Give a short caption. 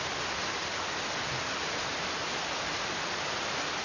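Steady rain falling on forest trees and leaves: an even, unbroken hiss.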